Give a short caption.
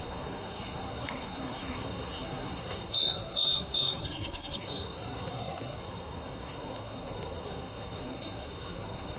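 Songbirds chirping and trilling over a steady outdoor background hiss.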